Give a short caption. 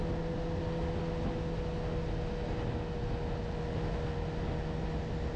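Sport motorcycle engine heard from the rider's seat over steady wind rush. It cruises.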